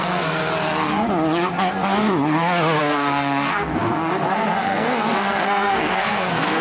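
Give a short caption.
Off-road race buggy engines running hard, several at once, their pitch rising and falling repeatedly as the drivers rev, shift and lift through the corners.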